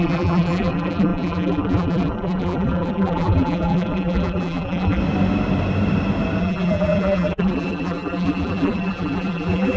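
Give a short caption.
Marmaray electric commuter train in an underground station, with loud rumbling of wheels on rail as it comes in. Its motors whine, falling in pitch as it slows.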